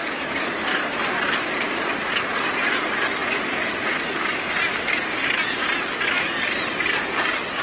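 Northern gannet colony: many birds calling at once in a continuous, dense clamour of overlapping calls.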